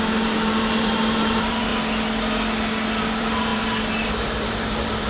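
TIG welding set running during welding: a steady electrical hum over a hiss, with a faint crackle about two-thirds of the way through.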